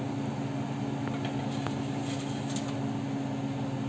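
A steady low mechanical hum, under a faint even sizzle of yeast donuts frying in a pot of oil, with a few light clicks around the middle.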